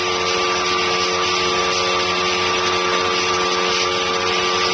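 Vacuum cleaner running steadily, a constant motor whine over a rushing of air, its hose wand drawing dust out of a ceiling air-return vent grille.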